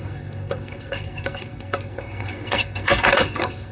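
Embossing powder being sprinkled over a stamped card and shaken off onto a plastic tray: faint light ticks, then a short burst of louder taps and rattles about three seconds in.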